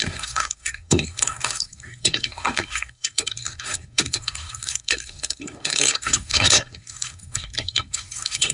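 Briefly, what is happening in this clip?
Hands squeezing and kneading clear slime packed with beads, glitter and sequins: irregular sticky crackles and clicks, with denser bunches of crackling now and then.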